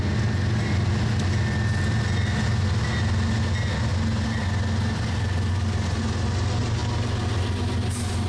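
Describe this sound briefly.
Diesel freight locomotive's multi-note chord horn sounding the grade-crossing pattern.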